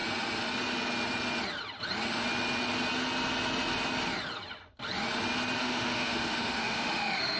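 Food processor pulsing pie-crust dough, its motor whirring in three runs. It winds down and spins back up about two seconds in and again about five seconds in, churning the crumbly flour-and-butter mix with ice water until it starts to come together into a ball.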